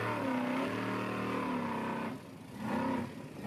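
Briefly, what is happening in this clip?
Bigfoot monster truck's engine revving hard, its pitch rising and falling again and again as the throttle is opened and lifted, with brief lulls between bursts.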